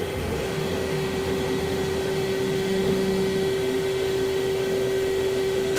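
Daewoo Puma 12L-B CNC lathe powered up and humming steadily on one strong tone, a low rumble growing slightly louder, with a brief hiss near the end.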